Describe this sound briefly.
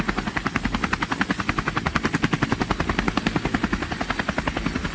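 Helicopter in flight: a steady, rapid chop of the rotor blades with engine noise, unchanging in level.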